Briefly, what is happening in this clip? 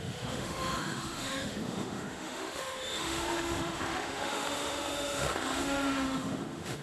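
An RC helicopter's YS 91 nitro glow engine and rotor run at high revs in flight.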